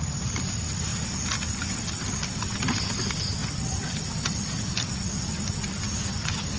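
Scattered crackles of a plastic snack wrapper as a young long-tailed macaque chews and handles it, with a cluster of crackles near the end, over a steady high-pitched whine.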